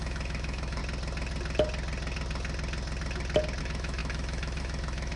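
A diesel tractor engine idling steadily, laid over a hand-pushed toy tractor. Four short, sharp clicks come about two seconds apart as miniature bricks are dropped into the toy's plastic trailer.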